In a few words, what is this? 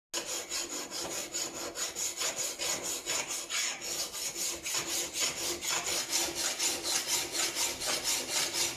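metal file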